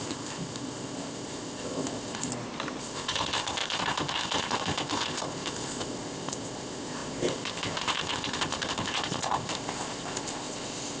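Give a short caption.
Typing on a computer keyboard.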